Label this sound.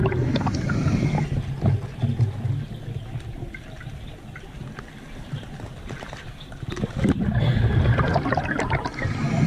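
scuba bubbles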